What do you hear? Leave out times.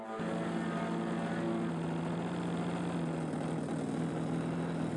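Engine of a radio-controlled Extra 300 aerobatic model plane running.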